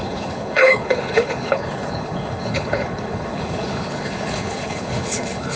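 Two sharp metallic clinks with a short ring, about a second apart, followed by a few lighter taps: a tool knocking against the aluminium alloy wheel.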